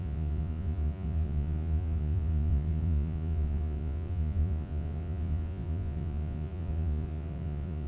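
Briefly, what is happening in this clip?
A steady mechanical hum, with a constant tone, over a low, uneven rumble.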